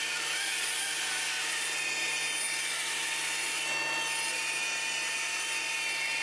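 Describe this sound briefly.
Felder FB 510 bandsaw running and ripping a large, dried wood burl lengthwise.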